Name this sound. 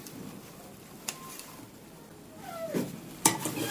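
cat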